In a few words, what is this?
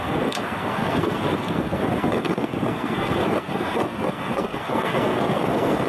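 jet engine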